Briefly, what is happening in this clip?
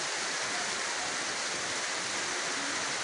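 Steady, even rush of water: a fast-flowing, typhoon-swollen river in flood, with rain.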